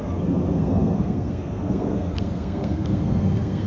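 Jet airliner passing high overhead: a steady low rumble from its engines.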